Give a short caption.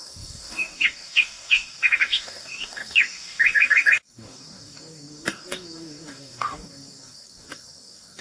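Dogs barking.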